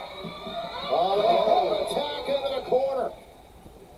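A man's voice talking, quieter than the loud commentary around it, from about a second in until just past three seconds.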